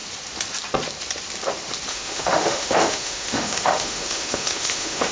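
Rib-eye steak sizzling on a grate over a gas infrared side burner: a steady hiss with irregular crackles and pops of spitting fat.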